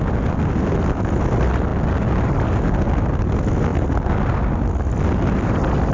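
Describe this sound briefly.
Light high-wing airplane's engine and propeller running as it rolls along the ground, heard through heavy wind buffeting on the microphone. The sound dips briefly several times.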